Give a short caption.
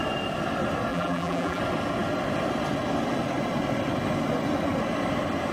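Steady background noise of a busy roadside food stall: traffic and engines running.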